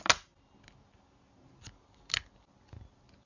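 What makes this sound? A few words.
stickers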